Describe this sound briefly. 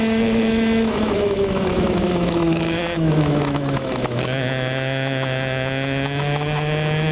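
Racing kart engine heard from onboard at racing speed.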